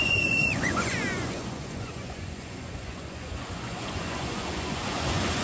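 Ocean surf rushing and washing in steadily, easing off in the middle and building again. At the start a child lets out a high-pitched squeal lasting under a second, followed by a brief laugh about half a second in.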